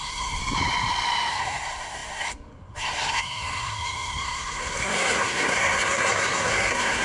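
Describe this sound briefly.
A handheld rotary tool grinding corrosion out of an aluminium outboard powerhead's oil passage: a steady high whine that wavers slightly.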